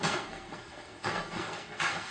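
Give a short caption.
Handling noise from a cardboard shoebox being pulled down and moved: a few scraping, rustling bursts.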